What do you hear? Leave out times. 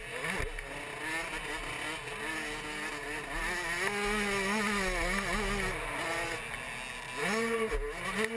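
Suzuki 85cc two-stroke motocross engine at race pace, revving up and down through the gears.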